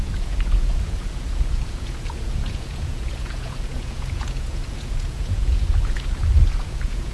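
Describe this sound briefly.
Ambience on the deck of a boat at rest on calm water: a low, uneven rumble with faint, scattered ticks.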